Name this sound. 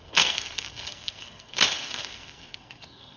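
twigs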